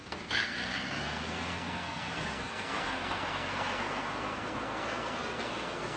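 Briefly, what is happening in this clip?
Articulated livestock lorry driving slowly past close by: its diesel engine running with a low, steady pitch over road and trailer noise.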